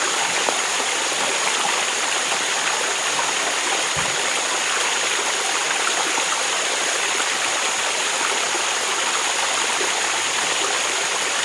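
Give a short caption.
Steady rush of running water, like a hillside stream or irrigation channel, with a constant thin, high-pitched insect whine over it.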